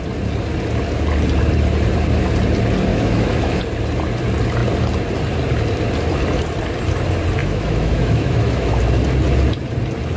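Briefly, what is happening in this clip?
Steady heavy rain falling on a tile roof and running off its edge, with a low rumble swelling and fading underneath.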